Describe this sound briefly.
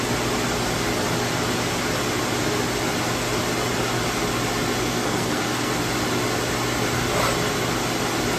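Steady electrical hum of a Syil X7 CNC mill and its rotary phase converter running during a touch-probe cycle, with no cutting.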